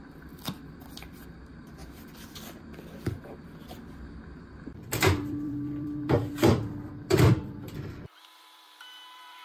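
Light handling of a plastic food container, then a 700 W dial-timer microwave oven's door shutting and its dials turned, several loud clicks over a steady hum. Near the end the oven starts heating with a steady whine.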